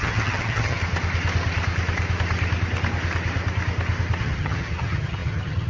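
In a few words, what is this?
boat engine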